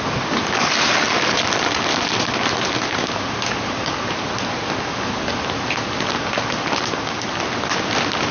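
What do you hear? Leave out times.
A clear plastic bag crinkling and crackling as a packaged pet bed is handled.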